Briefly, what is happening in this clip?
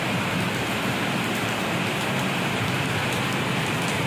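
Steady rain falling on wet pavement, an even hiss with a few faint drop ticks.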